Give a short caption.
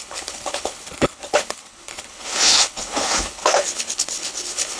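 Pink and blue sherbet powder with small hard candy bits being shaken together in a small plastic tub to mix them: soft rattling and hissing in uneven bouts with short pauses.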